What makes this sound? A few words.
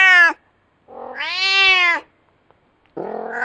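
animal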